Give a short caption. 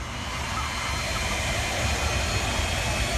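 Jet engine mounted on a monster firetruck running at high power while shooting flame, a loud steady rumble and rush.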